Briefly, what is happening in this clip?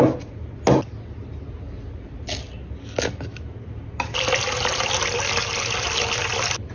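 Hard plastic knocks and clicks as Aeropress parts are handled and fitted together.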